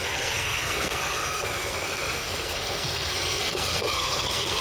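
Radio-controlled scale crawler trucks' electric motors and geared drivetrains whirring as they drive through a mud pool, under a steady high hiss, with one sharp click about three and a half seconds in.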